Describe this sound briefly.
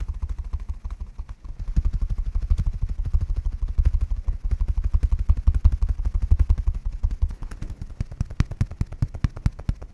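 Hands massaging a bare back and shoulder close to a sensitive microphone.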